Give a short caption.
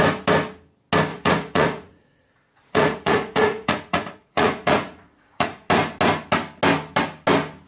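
Light hammer taps on a paintless-dent-repair knockdown tool, knocking down a high spot (a bump) on a Lada Granta's steel front wing.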